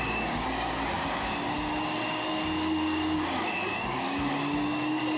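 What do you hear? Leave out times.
Electric blender running at speed, churning a dark berry ice-blended drink.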